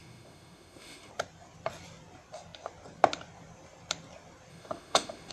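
Hand-operated food chopper working on chopped apple in its glass jar: a string of irregular sharp plastic clicks and knocks from the lid mechanism, the loudest about three seconds in, with a quick cluster near the end.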